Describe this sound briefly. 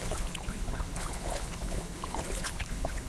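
Kayak paddle blades dipping into and pulling through calm river water, with irregular splashes and drips, over a steady low rumble.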